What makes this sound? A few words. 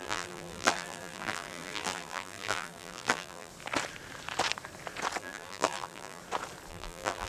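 footsteps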